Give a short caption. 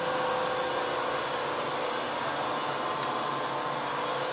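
Steady whirring hum of a lathe running, spinning a camshaft while its front center is being re-cut.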